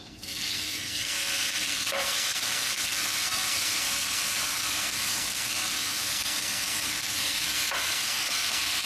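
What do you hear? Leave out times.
Raw steaks sizzling as they are laid into a hot, lightly oiled grill pan.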